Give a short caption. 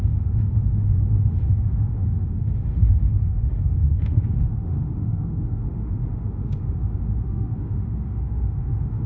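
Car driving on a paved road, heard from inside the car: a steady low rumble of engine and tyre noise that swells briefly a few times, with occasional faint light clicks.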